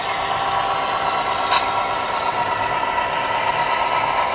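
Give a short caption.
Model Great Northern F-unit diesel locomotives running along the layout track with a steady, engine-like drone of several held tones.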